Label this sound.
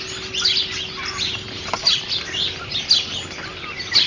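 songbirds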